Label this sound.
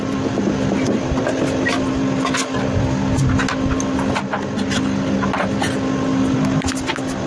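hand tools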